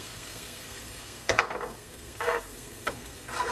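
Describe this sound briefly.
Celery, onion and scallion sizzling with a melting pat of butter in a hot skillet.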